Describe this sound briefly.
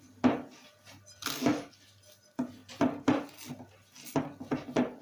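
Dough being kneaded by hand in a glass bowl.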